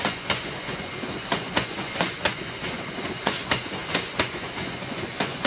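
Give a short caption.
Empty bogie hopper wagons of a freight train rolling past, their wheels clicking over the rail joints in a steady, rhythmic clickety-clack over a rumble.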